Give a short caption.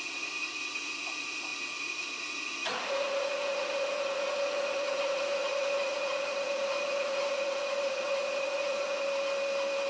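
Milling machine running with a steady high whine.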